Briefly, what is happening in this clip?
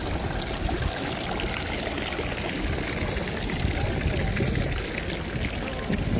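Water from a stone fountain's spouts splashing and pouring into its basin, a steady rush.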